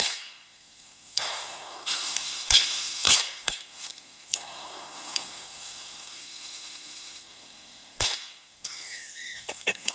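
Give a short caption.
Lady finger firecrackers stuffed into a pumpkin going off one by one: about fifteen sharp pops spaced irregularly, some in quick pairs or threes, with a hiss between some of them.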